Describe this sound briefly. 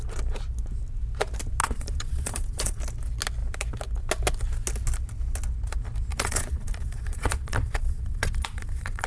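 Screen bezel of a ThinkPad T14s Gen 2 laptop being pried and peeled off the display: its double-sided adhesive tape tearing and crackling, with irregular clicks and scrapes of the prying tool and the bezel edge. A steady low hum runs underneath.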